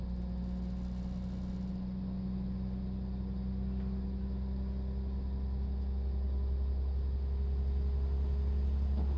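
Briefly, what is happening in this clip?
Class 172 Turbostar diesel multiple unit heard from inside the train, its underfloor diesel engine running steadily under way.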